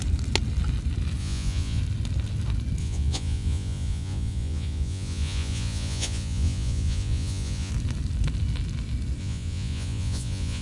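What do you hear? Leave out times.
Sausages, shrimp and green peppers sizzling on a small charcoal grill, with scattered sharp pops, over a steady low rumble.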